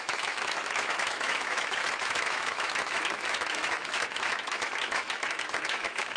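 Audience applauding in a hall: many hands clapping together, sustained, then tailing off near the end.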